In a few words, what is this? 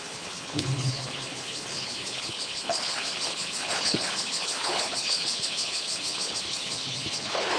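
cicada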